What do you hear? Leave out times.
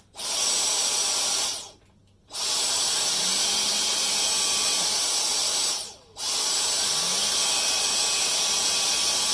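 Dyson DC35 cordless stick vacuum running with a motorized brush-bar powerhead on a hardwood floor.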